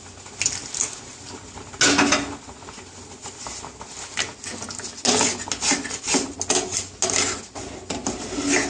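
Wooden spatula stirring chicken curry in a pan, scraping and knocking against the pan in irregular strokes. One loud knock comes about two seconds in, and a quick run of scrapes from about six seconds on.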